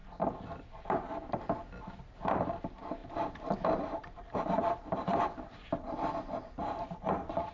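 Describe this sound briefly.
Silicone spatula stirring a thick, sticky dough of melted mozzarella, cream cheese and almond flour in a glass mixing bowl: irregular scraping and rubbing, with frequent sharp knocks of the spatula against the glass.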